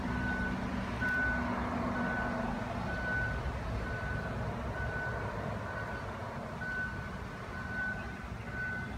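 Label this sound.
reversing alarm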